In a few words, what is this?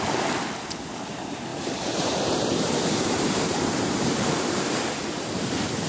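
ocean waves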